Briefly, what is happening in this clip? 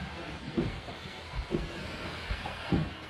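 1/10-scale 2wd electric RC buggies with 17.5-turn brushless motors racing on an indoor carpet track. The motors whine up and down with throttle, and there are repeated knocks from landings and contact, under background voices.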